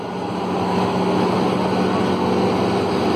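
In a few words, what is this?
train horn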